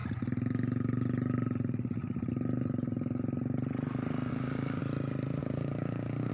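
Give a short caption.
A small engine running steadily at an even speed.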